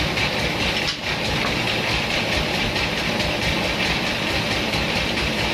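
Vertical band sawmill running, with a steady, loud clatter and rattle from the machine as a large log is fed against the blade.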